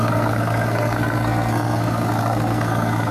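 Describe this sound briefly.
A road roller's engine running steadily as the steel-drum roller compacts loose gravel chippings, a constant low hum.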